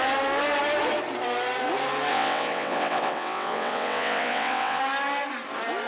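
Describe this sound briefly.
Historic Formula One cars' racing engines at full throttle, one car after another, each climbing in pitch through the gears with sharp drops at the upshifts.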